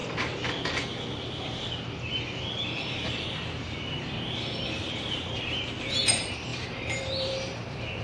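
Small birds chirping repeatedly over a steady low hum, with a few light metal clicks from parts being handled on a small-block V8 engine block on its stand. The sharpest click comes about six seconds in.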